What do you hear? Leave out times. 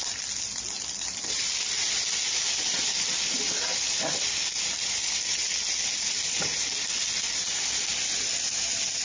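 Okonomiyaki frying on a hot plate with a steady sizzle.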